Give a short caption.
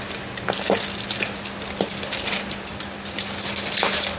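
Cardboard jigsaw puzzle pieces picked up, slid and pressed into place on a wooden table: a scattered series of sharp clicks, taps and rustles.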